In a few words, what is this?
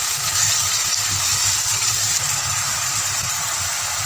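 frying food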